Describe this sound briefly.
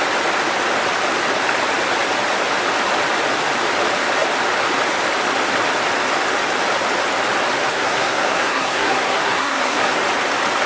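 A small waterfall, a thin curtain of water falling onto rocks and splashing into a shallow pool, making a steady, even rush of water that does not change.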